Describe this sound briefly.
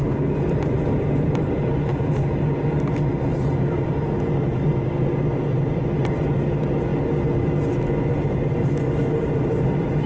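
Airbus A321's IAE V2500 turbofan engines heard from the cabin, running with a steady hum during taxi.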